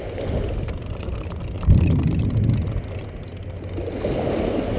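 Wind rumbling on a GoPro's microphone, swelling and fading, with a sharp bump about two seconds in.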